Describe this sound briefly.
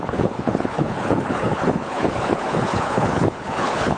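Wind buffeting the camera's microphone, a loud, uneven rumble that rises and falls in gusts.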